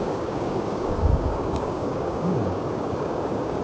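Fast mountain creek rushing over rocks in whitewater rapids: a steady, loud rush of water.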